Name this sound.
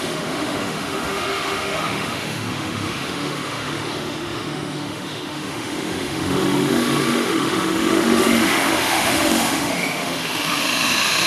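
vehicle engine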